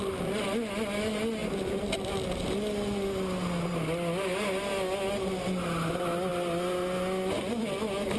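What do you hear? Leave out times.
Shifter kart's two-stroke engine at racing speed, its pitch climbing as it accelerates and dropping sharply several times as the driver brakes and shifts down for corners.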